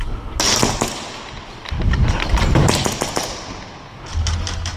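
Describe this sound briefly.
Airsoft pistol firing: sharp pops in quick bursts of several shots.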